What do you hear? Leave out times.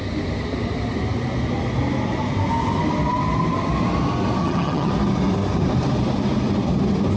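London Underground S7 Stock train departing.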